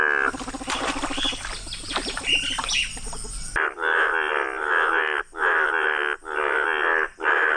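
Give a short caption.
Male Indian bullfrogs (Hoplobatrachus tigerinus) giving their mating calls.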